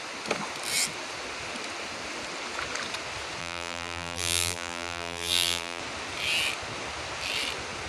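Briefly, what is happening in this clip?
A steady hiss of wind and river water.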